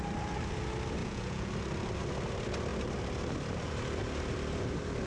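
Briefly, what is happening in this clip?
Onboard sound of a Sodi RT8 rental kart racing, its four-stroke engine running hard, the pitch rising and falling as it brakes and accelerates through the corners. Other karts' engines sound close by.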